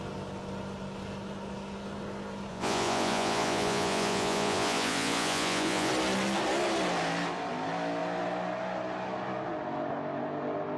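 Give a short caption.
High-powered car engines at wide-open throttle.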